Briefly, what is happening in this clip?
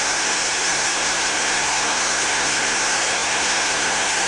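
Mitsubishi Pajero 3.2 DI-D four-cylinder turbodiesel running on a chassis dynamometer. It makes a steady, loud rushing noise.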